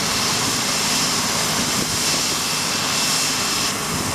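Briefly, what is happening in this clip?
BK 117 rescue helicopter running on the ground after landing: a steady roar from its twin turbine engines and turning main rotor, with a thin high turbine whine over it.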